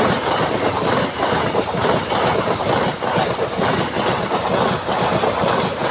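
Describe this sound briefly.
Passenger coaches of an express train passing at speed: loud, continuous wheel-on-rail rumble with rapid clickety-clack over the rail joints.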